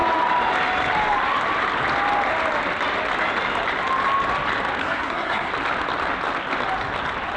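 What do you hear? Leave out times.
Concert audience applauding.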